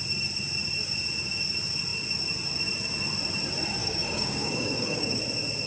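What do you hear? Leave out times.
Insects droning steadily with a high, even hum that holds throughout.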